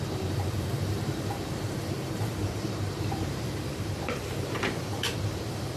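Spring rolls deep-frying in hot oil in a kadai, a steady sizzle. Near the end come three short clicks, the last the loudest.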